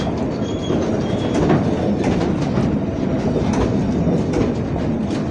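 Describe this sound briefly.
Freight wagons of a slow-moving train rolling past close by: a steady rumble of steel wheels on rail with irregular clicks and knocks over the rail joints.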